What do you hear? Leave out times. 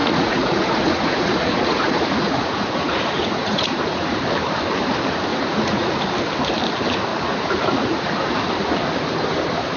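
Shallow forest stream running over rocks, a steady rush of water.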